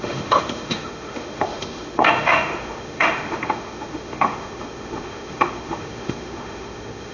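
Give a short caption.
Scattered clicks and light knocks of a new spin-on oil filter being wedged up into its tight spot and threaded onto the 4.6 V8's filter mount by hand.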